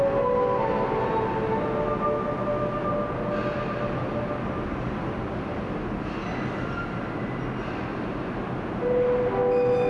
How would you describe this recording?
Hyundai Department Store, VIP lounge, an announcement for employees. 현대백화점 VIP라운지, 직원 안내방송